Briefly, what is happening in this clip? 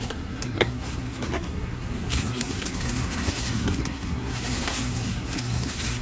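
Plastic bubble-wrap packaging crinkling and rustling as a tablet is pulled out of it, with scattered clicks and taps of the box and accessories.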